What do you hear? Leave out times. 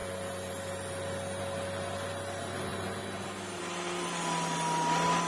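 A few light knocks as an aluminium angle fence is set on the saw table.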